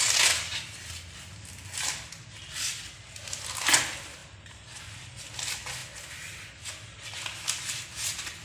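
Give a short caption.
An ear of fresh corn being husked by hand: the green husk leaves and silk tear and peel off the cob in a series of rustling, ripping pulls.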